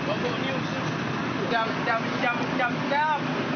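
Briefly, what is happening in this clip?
Busy street-market background: a steady motor-like drone under people's chatter.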